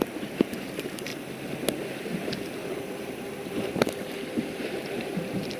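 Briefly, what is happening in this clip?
Wind buffeting the microphone over water lapping.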